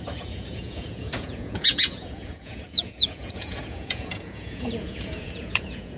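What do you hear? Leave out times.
Sparrows chirping in bouts.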